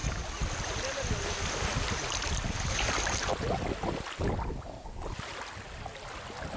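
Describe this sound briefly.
Wind buffeting the microphone over shallow beach water, with water lapping.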